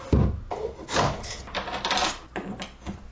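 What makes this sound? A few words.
angle grinder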